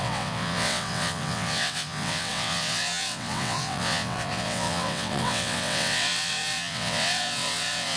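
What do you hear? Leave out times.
Small youth dirt-bike engines revving up and down as the riders work the throttle.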